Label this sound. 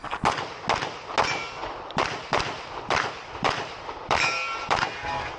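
pistol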